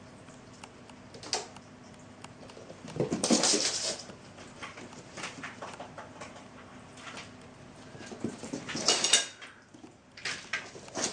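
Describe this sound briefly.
Cats' paws and claws skittering on a wooden floor as they chase a laser dot.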